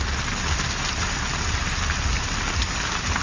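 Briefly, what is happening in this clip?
Heavy rain falling on the open sea.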